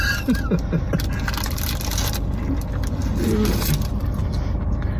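Four quick, short vocal sounds from a person with a closed mouth, like muffled 'mm's or stifled laughs, about half a second in, then a steady low hum inside a car cabin with a faint murmur near the middle.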